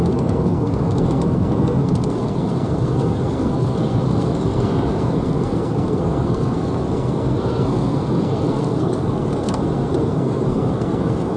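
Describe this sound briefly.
Steady in-cabin noise of a Renault Zoé electric car cruising at about 82 km/h on a wet road: tyre noise on the wet surface and rain on the car, with a few short ticks.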